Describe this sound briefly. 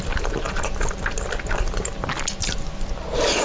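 Close-miked eating sounds: a person slurping and chewing thick, chewy Chinese glass noodles in spicy mala sauce, with many wet mouth clicks and smacks.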